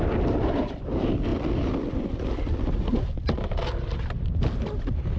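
Snowboard riding down a groomed slope: the board's edge scraping and hissing over the snow under a heavy rumble of wind buffeting the action-camera microphone, with a brief run of sharp clatters about three seconds in.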